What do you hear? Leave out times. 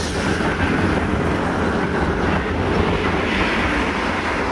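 Class 92 electric locomotive hauling a long freight train of covered wagons past at speed: a steady, loud rumble and rattle of wagon wheels on the rails.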